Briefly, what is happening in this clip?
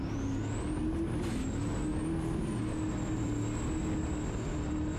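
Turbocharged engines of an Outer Limits performance powerboat running at speed: a steady drone with a high whine, over the rush of wind and water.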